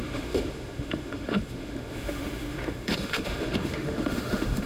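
A screwdriver driving a Phillips screw to fix the spray wand protector cup onto an electric pressure washer: scattered light clicks and taps, the sharpest about one and a half seconds in and just after three seconds.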